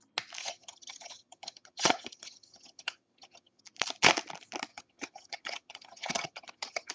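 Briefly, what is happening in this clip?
Foil wrapper of a Bowman Sterling baseball card pack being crinkled and torn open by hand. It makes an irregular run of crackles with several sharper, louder rips.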